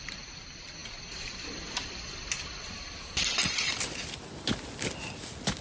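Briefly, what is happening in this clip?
A steady high-pitched insect buzz over quiet forest background, with scattered small knocks.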